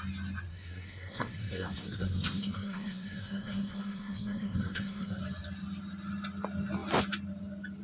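Scattered metallic clicks and light clanks of a wrench working the alternator's mounting and adjusting bolts on a truck engine, over a steady low hum, with one louder knock about six and a half seconds in. The alternator is being snugged down to set drive-belt tension.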